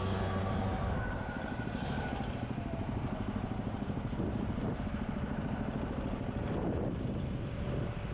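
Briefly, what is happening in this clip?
Small gasoline engine of a PermaGreen Triumph ride-on spreader running steadily.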